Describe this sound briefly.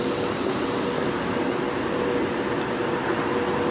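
London Midland Class 350 electric multiple unit running out along the far platform.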